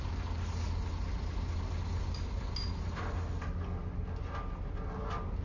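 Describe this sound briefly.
Steady low machinery hum on a ship's deck, with a few faint knocks and clicks.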